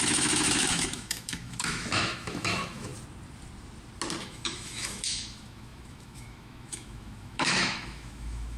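Sewing machine running steadily at speed and stopping about half a second in, then short clicks and brief rustles as scissors and the fabric are handled, with one louder rustle near the end.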